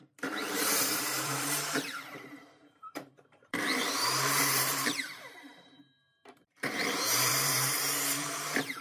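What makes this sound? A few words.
miter saw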